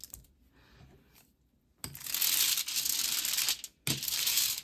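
Rubber hand brayer rolling tacky black lithographic ink over a dampened aluminium-foil plate: a dense hiss starting about two seconds in, in two long passes with a brief break just after four seconds. It follows faint wiping of the plate with a damp sponge.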